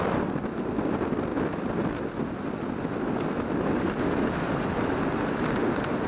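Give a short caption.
Wind rushing over the microphone of a camera on a moving vehicle, with road noise.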